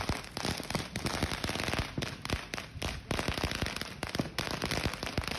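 Consumer fireworks going off close by: a dense, rapid run of sharp crackling pops that keeps on without a break.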